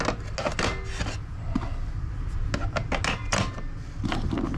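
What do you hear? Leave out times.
Irregular sharp plastic clicks and knocks from a microchip cat flap being handled and fitted in a glass door panel, in small clusters with gaps between, over a steady low hum.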